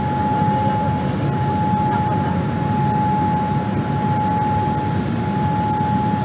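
Steady cabin roar of a Boeing 787-8 airliner in its climb after takeoff, jet engines and airflow heard from a window seat over the wing, with a steady high-pitched tone over it.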